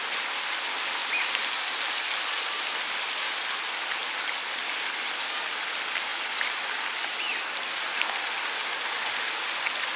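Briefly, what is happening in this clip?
A cat licking a paste treat from a squeeze tube held at its mouth: close, wet lapping and smacking clicks scattered over a steady hiss.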